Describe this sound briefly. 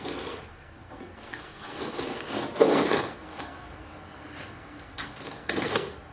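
A knife scraping and slicing through epoxied fiberglass overhanging a wooden kayak's stem, in several short scraping strokes.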